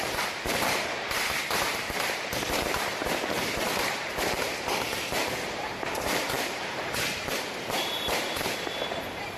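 Firecrackers going off in a rapid, unbroken stream of cracks and bangs, several a second.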